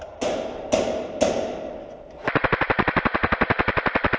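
Airsoft gun firing: a few single shots, each a sharp crack with room echo, then about halfway through a long, rapid full-auto burst.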